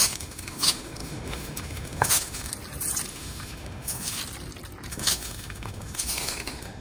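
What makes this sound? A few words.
footsteps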